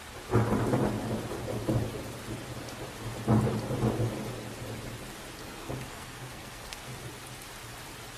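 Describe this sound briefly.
Steady rain falling on lake water.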